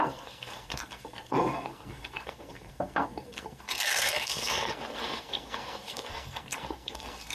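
Close-up eating sounds: biting and crunching into crispy fried dhumro (finger crisps), with one loud crunch about four seconds in and another sharp crunch near the end, between quieter chewing and small clicks.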